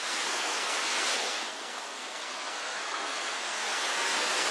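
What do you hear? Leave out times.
Small Black Sea waves washing onto a sandy shore in the shallows.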